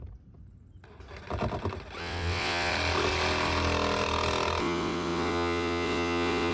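Cordless DeWalt jigsaw sawing through the sheet-steel roof of a Mercedes Sprinter van, cutting the square opening for a roof fan. It starts about half a second in, choppy at first, then runs loud and steady, its tone shifting a little about four and a half seconds in.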